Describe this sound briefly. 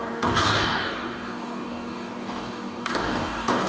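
Pipe-bending machine working a steel tube: a steady machine hum with a whine that cuts in and out in stages as the bend runs, broken by repeated sharp metallic clanks and knocks from the tube and the machine's clamps.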